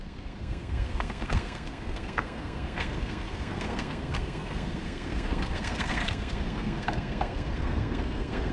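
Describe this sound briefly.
Wind buffeting the microphone of a mountain-bike-mounted camera at speed, over the rumble of tyres on a dirt trail, with scattered clicks and rattles from the bike.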